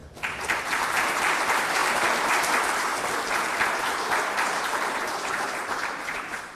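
A roomful of people applauding: the clapping starts about half a second in and fades away near the end.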